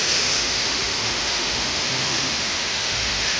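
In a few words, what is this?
rain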